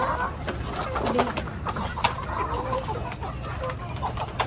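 Chickens in a pen clucking softly and calling, with scattered sharp clicks and taps among them.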